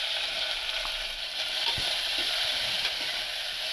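Chopped onions sizzling in hot oil in an aluminium pressure cooker while a metal ladle stirs them, with one sharp knock about two seconds in.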